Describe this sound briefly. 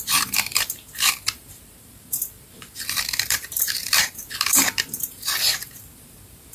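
A small blade cutting and scraping a wet cubical slate pencil.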